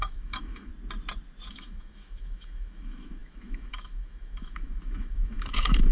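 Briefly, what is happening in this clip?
Scattered light clicks and knocks of gear being handled on a paddleboard.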